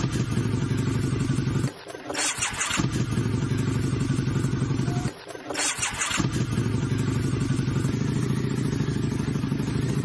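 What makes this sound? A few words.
motorcycle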